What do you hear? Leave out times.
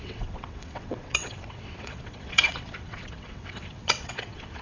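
Close-up, quiet chewing of a mouthful of pancake, with soft mouth noises and a few short sharp clicks.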